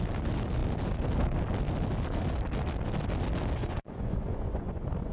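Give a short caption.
Motorcycles riding along a road: engine noise under heavy wind rush on the microphone, steady and loud.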